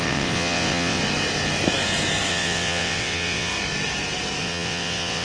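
Steady hum of a running motor, even and unbroken, with a faint single click about two seconds in.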